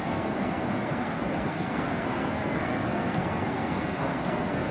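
Steady rushing of ocean surf at a beach, mixed with wind on the microphone.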